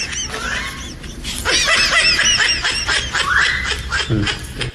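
Sniggering laughter: a run of short, high-pitched laughs, fainter at first and louder from under two seconds in, stopping just before the end.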